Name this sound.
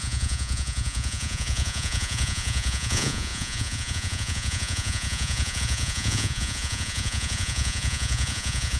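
motorcycle engine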